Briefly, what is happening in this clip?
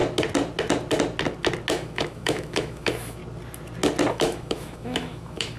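Small plastic baby spoon tapping and scraping on a plate while mashing banana.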